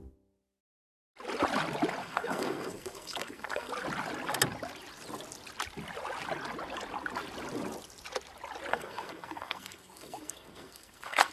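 Water and wind noise from a boat on the water: an uneven rushing hiss that swells and dips, starting about a second in.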